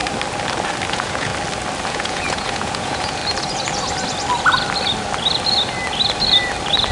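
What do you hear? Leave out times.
Bush ambience.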